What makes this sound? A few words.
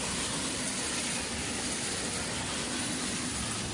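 freight train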